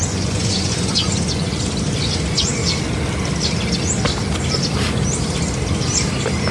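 Outdoor ambience: a steady low rumble with small birds chirping repeatedly, and a few faint clicks near the end.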